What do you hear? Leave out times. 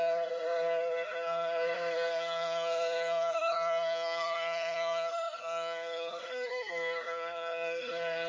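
ACA Allertor 125 outdoor warning siren sounding its steady alert signal: a loud, unwavering chord-like tone that holds one pitch. It swells and fades gently as the siren's horn rotates.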